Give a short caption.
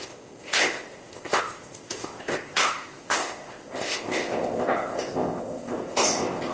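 A series of irregular knocks and clunks, about a dozen.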